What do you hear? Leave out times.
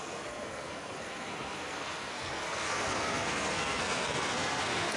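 Surf on a shingle beach.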